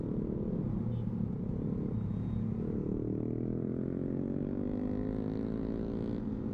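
Suzuki GSX-S150 motorcycle's single-cylinder engine running under way, with a steady low wind rumble on the microphone. From about two and a half seconds in, the engine's pitch climbs steadily as the bike accelerates.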